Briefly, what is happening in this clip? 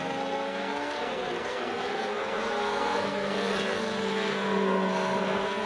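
Several four-cylinder Super Stock dirt-track race cars running hard around the oval, their engine notes rising and falling as they lap. It gets louder several times as cars pass close by.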